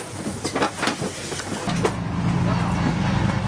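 Knocks and clatter of work with voices in the background, then about halfway through a steady low motor drone sets in and stops at the end.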